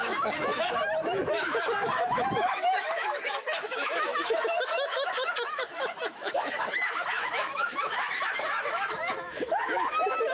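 Several people laughing and talking over one another at once, a loud, continuous tangle of laughter and voices.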